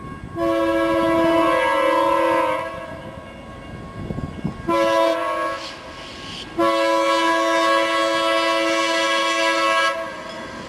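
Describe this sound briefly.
Air horn of a BNSF GE Dash 8-40BW freight locomotive sounding a chord of several notes in a series of long blasts with one short one, as the train approaches.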